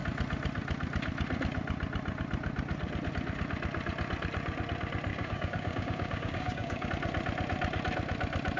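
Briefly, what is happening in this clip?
Kubota RT walking tractor's single-cylinder diesel engine running steadily under load, with a fast, even beat of firing pulses.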